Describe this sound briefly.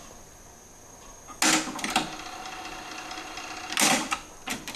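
Buttons and transport mechanism of a Technics RS-X844 double cassette deck being worked, giving a series of sharp mechanical clicks and clunks.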